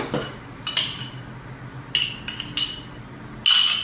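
A drinking glass of water clinking as it is handled: a series of light taps and knocks, each with a short glassy ring, the loudest a little before the end, then a duller knock.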